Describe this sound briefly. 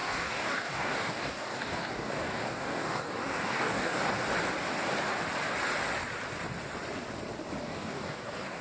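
Ocean surf washing in over basalt rocks and pebbles at the shoreline and drawing back: a continuous rush of water that swells and eases with each wave.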